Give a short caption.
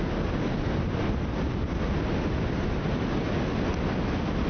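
Wind buffeting the microphone in a steady low rumble, mixed with the rush of Atlantic surf.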